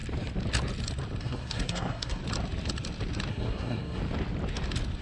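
Wind buffeting the microphone of a camera on a bicycle ridden fast over a dirt cyclocross course, with a steady low rumble and scattered sharp clicks and rattles from the bike over the rough ground.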